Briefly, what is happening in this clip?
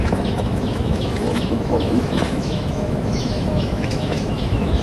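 Small birds chirping.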